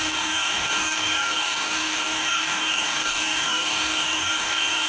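The spindle of a small 3D-printed GRBL CNC mill runs with a steady high whine while a fine engraving bit carves a relief into wood. It stops abruptly near the end.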